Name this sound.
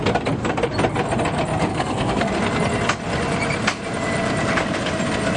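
tank tracks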